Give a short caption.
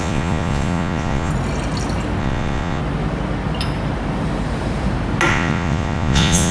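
Distilled water poured in a faint trickle from a small glass vessel into a glass separatory funnel.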